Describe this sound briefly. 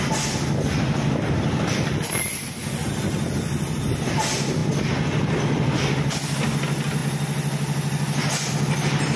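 PET stretch blow moulding machine running: a steady machine hum.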